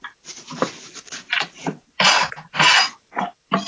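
Irregular rustling and clattering of objects being handled, a string of short knocks and scrapes that comes closer together in the second half.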